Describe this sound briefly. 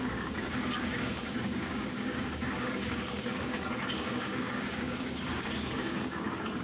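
A concrete mixer running steadily, a constant rattling drone, under the wet scrape of an aluminium straightedge being drawn back and forth across freshly poured concrete to level it.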